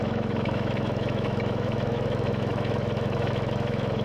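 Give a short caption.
Small engine of a 7¼-inch gauge miniature railway locomotive running steadily, heard from the train as it travels along the track.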